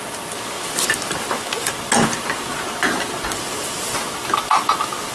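A few light, separate clicks and taps of small metal hardware being handled, such as a terminal bolt and washers turned in the fingers and set down. The loudest click comes a little over one and a half seconds in.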